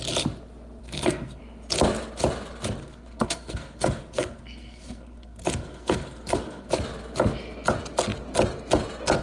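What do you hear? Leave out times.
Chef's knife chopping celery on a wooden cutting board.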